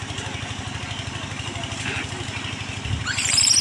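Steady low throb of an idling engine, evenly pulsing. Near the end, a short, louder high-pitched call rises in pitch.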